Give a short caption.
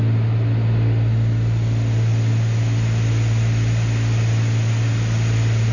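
The Cessna 310R's twin six-cylinder piston engines and propellers droning in cruise, heard inside the cockpit.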